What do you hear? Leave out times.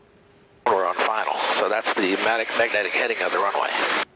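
Aviation radio traffic heard over the aircraft intercom: a series of voice transmissions, each cutting in and out abruptly, with a thin band-limited sound and near silence between calls.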